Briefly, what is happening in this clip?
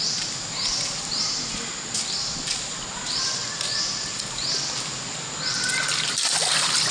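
Shallow muddy puddle water splashing and sloshing as young macaques sit and paddle in it. The splashes come in short bursts.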